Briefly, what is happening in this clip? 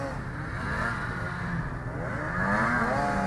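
Snowmobile engine revving hard in deep powder snow, the pitch climbing and falling with the throttle.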